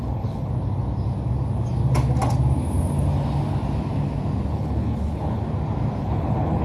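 A motor running with a steady low hum. Two quick clicks come a fraction of a second apart about one and a half seconds in.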